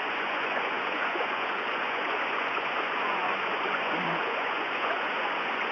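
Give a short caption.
Rushing water of a rainforest stream and a waterfall pouring down a rock face: a steady, even hiss.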